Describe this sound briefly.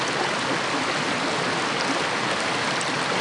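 Steady rush of running water.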